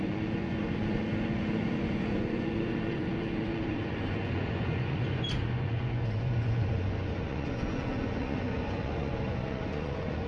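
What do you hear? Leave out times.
Volvo B9R coach's diesel engine running under way, heard from inside the passenger saloon over road and body rumble.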